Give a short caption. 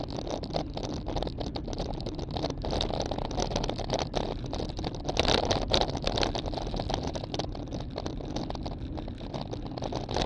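Wind rushing over the microphone of a bike-mounted camera on a moving road bicycle, with tyre road noise and a constant fine rattling through the bike.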